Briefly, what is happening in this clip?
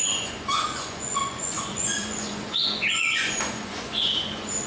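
Border Collie puppy giving short, high-pitched whimpers and yelps, repeated irregularly, with small birds chirping behind.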